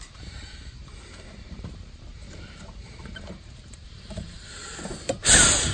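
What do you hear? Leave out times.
Handling noise at an air-conditioner condenser's contactor as the cover is pried off.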